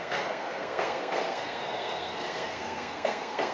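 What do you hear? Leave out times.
JR East E261 series (Saphir Odoriko) electric train rolling slowly past a platform.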